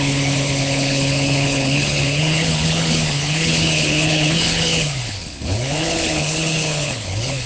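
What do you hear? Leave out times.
Car engine revved hard again and again, its pitch climbing and falling with each push, as the car spins its wheels in dirt trying to drag a tree stump out on a rope.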